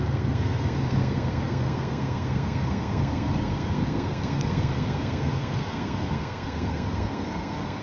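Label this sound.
background noise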